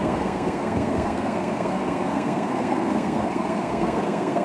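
Steady, unchanging whooshing hum of a running room fan.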